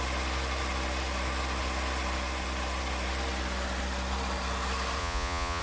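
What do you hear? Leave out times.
Honda CBR sport bike engine idling steadily, with an even low rumble and no revving.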